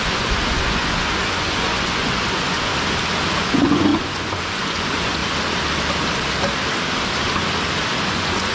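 Heavy rain falling steadily, with a short dull thump about three and a half seconds in.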